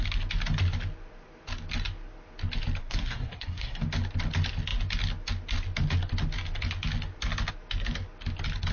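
Rapid typing on a computer keyboard: a dense run of keystrokes with a brief pause about one and a half seconds in.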